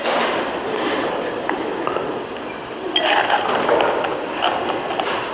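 Silver chalices and ciboria clinking against each other on the altar as they are handled: a few sharp metallic clinks, the first one ringing briefly, then a longer clattering, rustling stretch from about three seconds in as one vessel is tipped into another.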